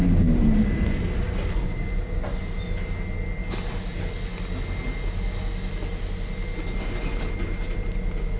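Vintage A30 tram's electric traction motors whining down in pitch as the tram slows, fading out about a second in, followed by a steady low rumble of the car rolling on the rails with a fast, even pulsing.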